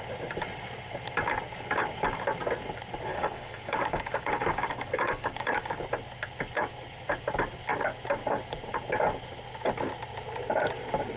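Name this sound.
crab pot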